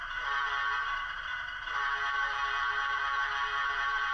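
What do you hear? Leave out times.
MRC 1803 sound decoders in HO-scale Walthers Proto 2000 Alco PA and PB diesel models playing a horn through their small speakers.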